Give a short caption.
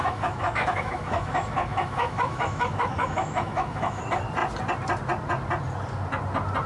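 Mule Train grey gamecock clucking in a quick, even rhythm.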